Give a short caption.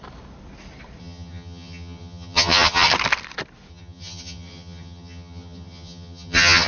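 Handling sounds of compressed sawdust briquette logs and a small metal wood stove: a knock, bursts of scraping and rustling, and light clicks.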